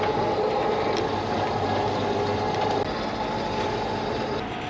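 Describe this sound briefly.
Motorised metal roller shutter rolling up, its motor running with a steady hum.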